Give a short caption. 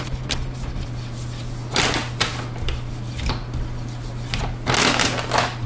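Paper backing crackling and rustling as it is peeled off a self-adhesive PEI sheet, while the sheet is pressed down by hand onto a 3D printer's heated bed.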